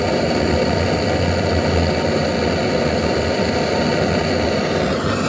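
Butane blowtorch burning steadily with a loud rushing hiss as it heats an aluminium tube, the sound shifting slightly about four and a half seconds in.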